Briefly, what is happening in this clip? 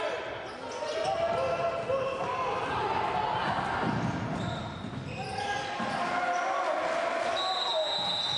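Gymnasium game noise at a basketball game: many voices from players, benches and crowd echoing in the hall, with a basketball bouncing on the hardwood floor.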